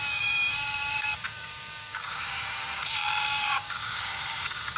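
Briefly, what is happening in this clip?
MiniDV camcorder tape-insert servo mechanism whirring with a thin steady whine.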